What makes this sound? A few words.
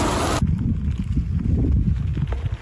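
rain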